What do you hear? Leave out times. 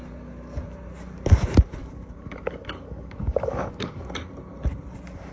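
Handling noise.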